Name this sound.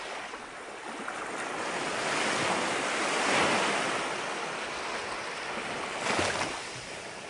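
rushing noise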